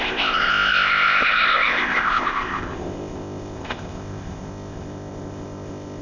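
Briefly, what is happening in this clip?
Revolver gunshots and their echoing crack in quick succession.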